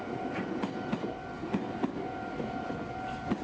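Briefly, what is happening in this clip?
Meitetsu electric train passing over a level crossing, its wheels clacking irregularly over the rail joints.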